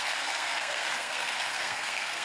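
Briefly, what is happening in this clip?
A large audience clapping together in a steady round of applause.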